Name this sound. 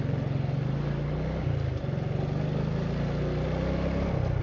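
scooter engine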